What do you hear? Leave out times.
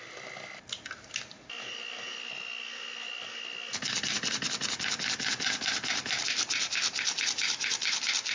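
Cookie dough being worked in a glass mixing bowl.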